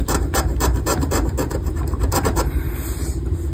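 A coin-shaped scratcher rubbing the coating off a scratch-off lottery ticket in quick short strokes, several a second, faint.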